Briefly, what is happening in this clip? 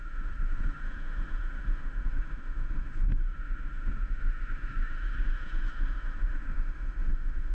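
Wind and road rumble on a bicycle-mounted camera's microphone while riding along a street.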